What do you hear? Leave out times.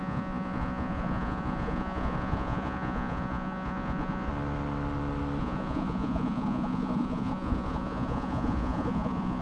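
Yamaha MT-125's single-cylinder four-stroke engine held at high revs near top speed, its pitch steady with a few small shifts. Wind rumbles on the microphone underneath.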